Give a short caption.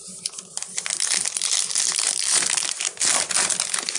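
Plastic crinkling and rustling as trading cards are handled.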